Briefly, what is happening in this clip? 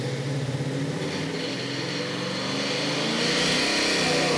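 Pontiac 461 cubic-inch stroker V8 running on an engine dynamometer: it holds steady at a fast idle around 1,800 rpm.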